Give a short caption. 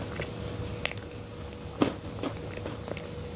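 Close-miked mouth sounds of eating soft chocolate cake with a spoon: chewing and wet smacking, broken by scattered sharp clicks. A faint steady hum runs underneath.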